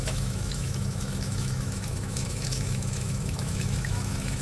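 Tap water running in a steady stream onto dried leaves in a stainless steel colander in a sink, as the leaves are rinsed. A steady low hum sits underneath.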